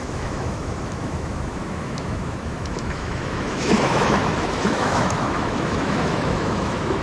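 Sea waves washing, a steady rush of surf that swells louder about three and a half seconds in.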